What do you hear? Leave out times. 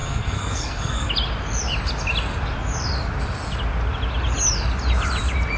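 Nature ambience of several small birds chirping, with short falling whistles and quick runs of repeated notes, over a steady low rumble and hiss.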